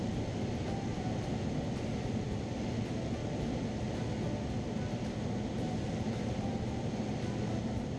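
Cessna 172's engine and propeller droning steadily in cruise flight, heard inside the cockpit.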